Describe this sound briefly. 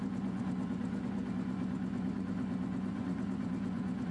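Suzuki GS550's air-cooled inline-four idling steadily, its idle mixture being set with a Colortune plug fitted in one cylinder.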